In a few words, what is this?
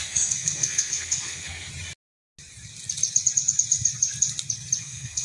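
chirping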